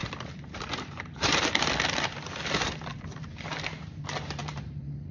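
Brown paper takeout bag rustling and crinkling in several bursts as a hand rummages inside it, loudest about one and a half seconds in and stopping near the end.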